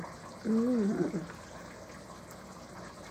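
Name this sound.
person humming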